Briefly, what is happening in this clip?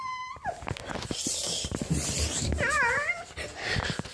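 A young girl whimpering and whining in a few short, wavering wails, with breathy rustling noise between them.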